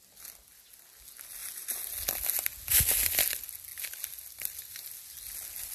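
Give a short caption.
Dry bamboo leaf litter crackling and crunching underfoot in irregular bursts.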